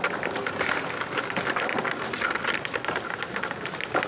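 Skateboard riding along concrete coping: a steady, gritty crackling scrape made of many small clicks, as the trucks grind and the wheels roll over rough concrete.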